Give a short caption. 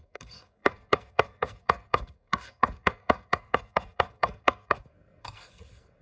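Chef's knife mincing pickled rakkyo bulbs on a wooden cutting board.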